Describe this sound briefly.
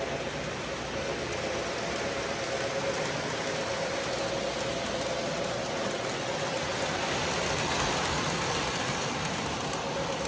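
Model trains running on a layout's track.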